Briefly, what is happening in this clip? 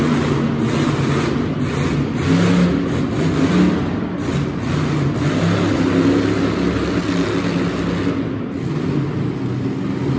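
Monster truck engine running.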